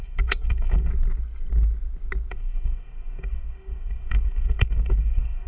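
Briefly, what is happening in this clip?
A mountain bike rattling and clattering down a rough dirt trail, with many sharp knocks as the tyres hit rocks and roots, under a heavy low rumble of wind buffeting the microphone.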